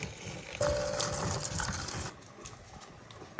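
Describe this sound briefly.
Meat grinder mincing onions.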